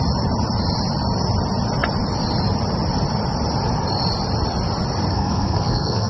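Steady high-pitched insect chorus, with a low rumbling noise underneath and a single faint click about two seconds in.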